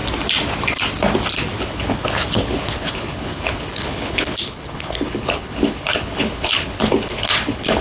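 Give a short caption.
A person chewing and biting fried food close to the microphone, with irregular crisp crunches and wet chewing sounds.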